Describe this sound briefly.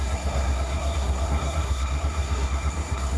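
EMD SD40-2 diesel-electric locomotives, each with a two-stroke V16 engine, running under power as they pass and pull away, with a steady deep rumble.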